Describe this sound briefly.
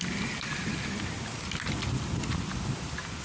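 Scattered sharp clicks and light metallic rattles from a spinning rod and reel being handled.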